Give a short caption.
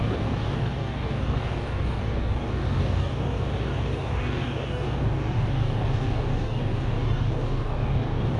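Freightliner 122SD dump truck's diesel engine running steadily under way, with tyre and wind noise.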